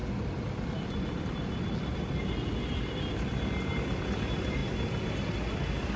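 Steady low rumble of vehicle noise with no distinct events.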